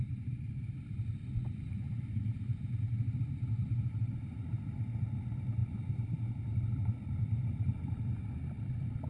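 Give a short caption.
Underwater scooter's motor running steadily with a low hum.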